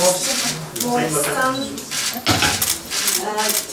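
Voices talking quietly in a room, with a few short clicks in among them.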